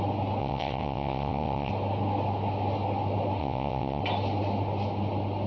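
Italclean Liberty 200 dry-cleaning machine running with a steady mechanical hum, with a sharp click about a second in and another about four seconds in.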